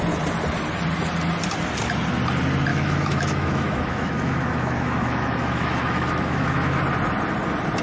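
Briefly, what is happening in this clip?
Motor vehicle driving in traffic: a steady low engine drone with road and tyre noise, swelling and easing a few times.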